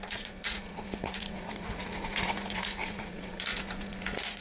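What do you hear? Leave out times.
Irregular soft crackling and rustling of hands handling a Phalaenopsis orchid's roots and old potting moss, with scattered small clicks.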